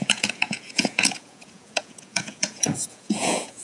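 Irregular light clicks and taps of a plastic hook and rubber bands against the pegs of a plastic bracelet loom as bands are hooked along a chain, with a brief soft rustle near the end.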